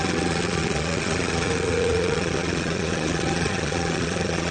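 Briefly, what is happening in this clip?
Engine-driven threshing machine running steadily under load as crop stalks are fed in, a constant engine note with a fast low pulsing and the whirr of the threshing drum.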